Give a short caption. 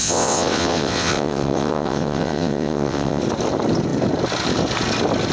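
Twin Mercury OptiMax two-stroke outboard engines running at trolling speed, a steady dense drone.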